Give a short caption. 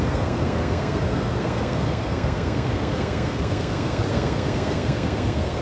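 Steady, deep rushing noise of wind on the microphone mixed with sea surf, even throughout with no distinct breaks.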